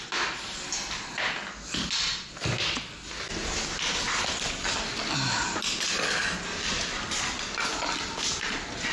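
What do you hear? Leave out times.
Handling noises: a power cord being gathered and carried and a plug being fitted into an extension cord reel, heard as scattered clicks, knocks and rustles with no motor running.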